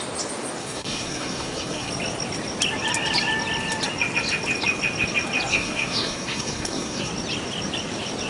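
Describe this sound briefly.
Outdoor background of birds chirping and insects trilling.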